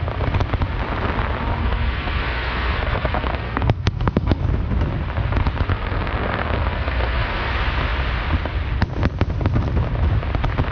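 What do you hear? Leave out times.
Aerial fireworks display: shells bursting in a continuous low rumble.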